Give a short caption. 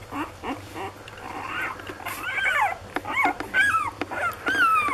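Six-day-old Lagotto Romagnolo puppies whimpering and squealing.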